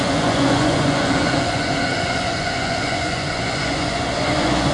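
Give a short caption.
Green-and-orange-striped JR Tokaido Line electric commuter train running past.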